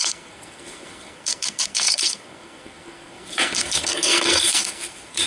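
Light clicks and taps of small modelling tools, a steel rule and a pointed marking tool handled on a plastic strip over a cutting mat, in three short bursts.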